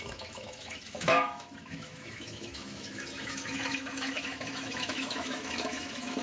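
Water running from a sink tap, first splashing onto a welded aluminium header tank, then pouring into its filler neck as the tank fills, with a steady low tone coming in partway through. One brief, louder sound about a second in.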